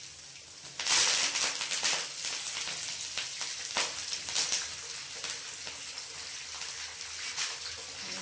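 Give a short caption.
Food sizzling in hot oil in a pan and being stirred, with scraping clicks through a steady hiss.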